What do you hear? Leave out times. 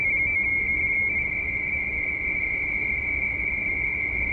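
RTTY (radioteletype) data signal received on the 17 m band through an Icom IC-7600 transceiver.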